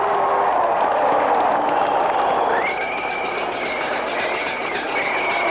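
Stadium crowd noise mixed with marching-band drumming in a steady rhythm. A high, wavering held tone enters about halfway through.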